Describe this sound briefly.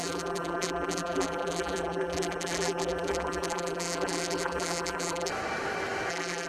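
Steady drone of aircraft engines heard from an aircraft in flight.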